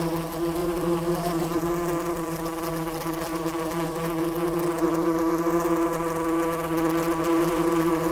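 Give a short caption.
A swarm of yellowjackets buzzing around their paper nest: a steady, many-winged drone with one clear hum at its core.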